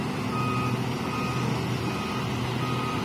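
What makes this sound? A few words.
excavator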